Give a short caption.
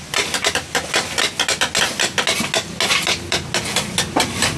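Wood carving by hand.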